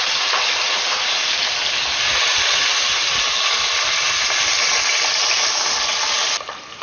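Freshly added sliced onions and green chillies sizzling in hot oil in a pressure cooker, a steady hiss. About six and a half seconds in it drops suddenly to a much fainter sizzle.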